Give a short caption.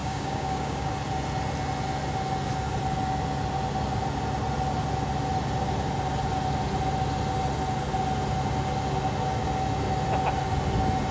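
Heavy machinery of a drain-jetting and inspection truck running steadily, with a constant whine over a low hum.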